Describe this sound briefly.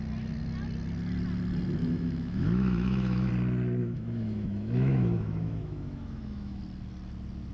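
Sports car engines running and revving as cars drive past one after another.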